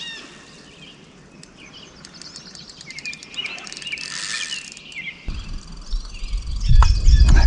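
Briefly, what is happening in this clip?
Small birds chirping in short high phrases over otherwise quiet surroundings.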